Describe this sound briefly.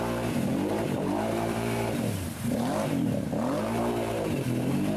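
ATV engines working through deep mud.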